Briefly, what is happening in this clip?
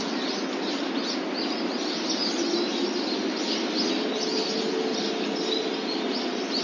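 Outdoor park ambience.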